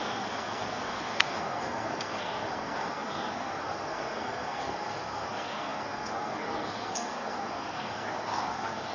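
Steady outdoor background noise with a few short, high chirps from small birds, the loudest about six and a half seconds in, and a single sharp click about a second in.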